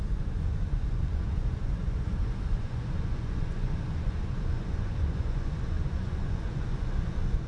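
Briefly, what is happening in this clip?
Steady low rumble of a car's engine and tyres on a wet, slushy road, heard inside the moving car's cabin.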